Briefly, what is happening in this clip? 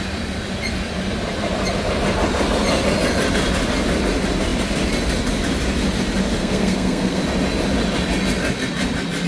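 Union Pacific freight cars (tank cars and covered hoppers) rolling past close by: a steady rumble with the clickety-clack of steel wheels over the rail joints.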